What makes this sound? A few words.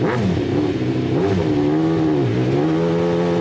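race car engine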